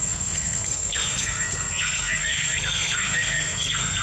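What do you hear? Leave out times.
Forest ambience: a steady high-pitched insect drone.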